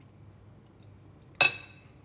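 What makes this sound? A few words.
fork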